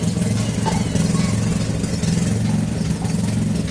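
An engine idling steadily, a low, even hum with no change in speed.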